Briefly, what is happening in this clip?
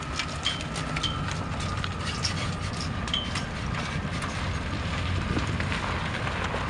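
Ford F350 Super Duty pickup with a 5.4-litre V8 gas engine running as it drives across a dirt and gravel yard. Its tyres crackle and pop over the gravel with many small clicks.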